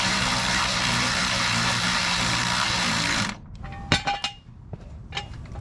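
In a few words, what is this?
impact wrench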